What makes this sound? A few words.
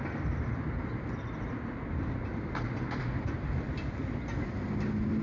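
vehicle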